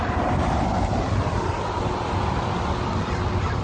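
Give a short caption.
Outdoor street ambience.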